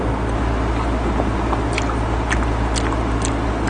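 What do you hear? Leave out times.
Close-up biting and chewing of half-ripe mango slices, with scattered crisp crunches in little clusters, over a steady low hum.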